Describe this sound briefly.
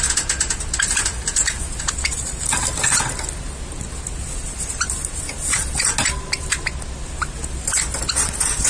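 Java sparrows moving about a wire cage: faint, scattered clicks, taps and scratches of feet and beaks on perches and bars, irregular throughout.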